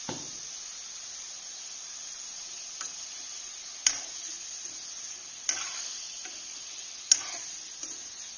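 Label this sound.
frying food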